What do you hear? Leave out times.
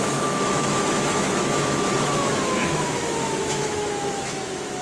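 A forge's electric air blower running, a steady loud rush of air with a high whine.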